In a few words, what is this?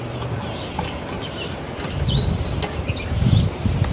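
birds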